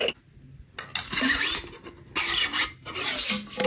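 A 3D-printed lightsaber blade scraping against the inside of a 3D-printed hilt as it is pushed in, printed plastic rubbing on resin, in three rasping strokes of about half a second each.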